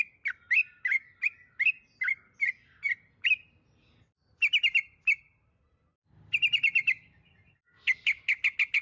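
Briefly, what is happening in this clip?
Yellow-vented bulbul singing loudly.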